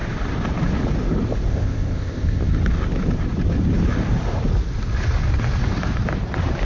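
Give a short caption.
Wind buffeting the camera microphone of a skier moving downhill, a steady rushing noise. Under it, skis hiss and scrape over packed snow, with a few short scratchy clicks.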